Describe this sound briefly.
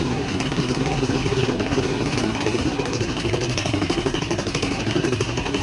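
Big Thunder Mountain Railroad mine-train roller coaster running along its track, heard from on board as a loud, steady rumble with a constant rattle.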